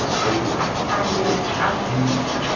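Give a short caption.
A cloth rubbing back and forth over drawing paper, blending the pencil shading of a drawn eye.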